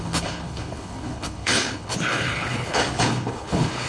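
Plastic LEGO side panel being clicked back onto a brick-built AT-TE model: one sharp snap about one and a half seconds in, then a few lighter clicks.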